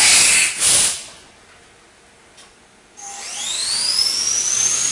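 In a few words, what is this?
CNC mill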